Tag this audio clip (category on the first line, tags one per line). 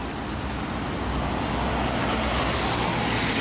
Sound effects > Vehicles
car
road
tire